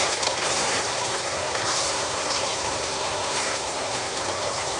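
Chicken balls in sweet-and-sour sauce sizzling in a non-stick frying pan as they are stirred with a wooden spatula: a steady hiss.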